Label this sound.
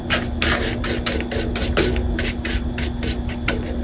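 paintbrush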